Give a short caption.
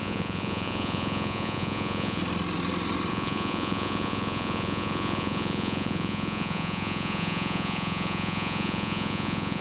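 Small engine running steadily, driving a net-hauling machine as a gill net is pulled aboard.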